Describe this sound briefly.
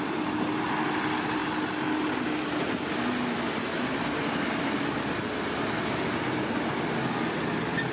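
Heavy vehicle's engine running loudly and steadily, with a dense mechanical din over it.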